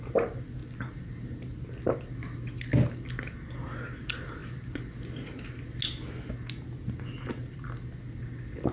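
Close-miked mouth sounds of eating and sipping through a straw: scattered wet clicks and smacks every second or two, over a faint steady low hum.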